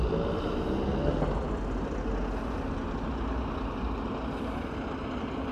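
Town-centre road traffic: cars and a double-decker bus running past, a steady low rumble.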